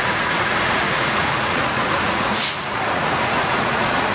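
Loud steady rumble of street traffic with heavy vehicles, with a short hiss about two and a half seconds in.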